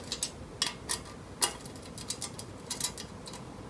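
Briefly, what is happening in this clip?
Light metal clicks and clinks from small aluminium weather-vane parts and screw hardware being handled and fitted together, coming irregularly.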